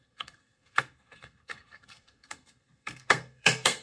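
Plastic clicks of a DDR5 memory stick being pushed into a motherboard DIMM slot, ending in a few loud snaps about three seconds in as the module seats and the slot's latches lock.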